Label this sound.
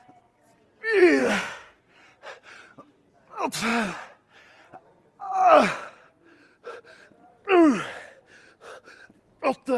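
human breathing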